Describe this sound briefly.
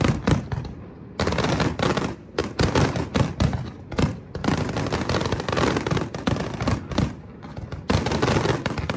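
Fireworks display.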